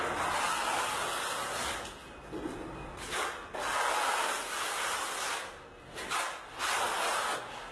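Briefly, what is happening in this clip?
Handmade PVC spreading tool dragging a first coat of calfinagem plaster-finish compound up a cement wall.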